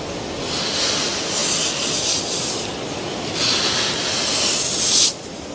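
Sand scraping and hissing in long sweeps as a female crocodile covers her freshly laid nest with sand. The second, louder sweep cuts off suddenly near the end.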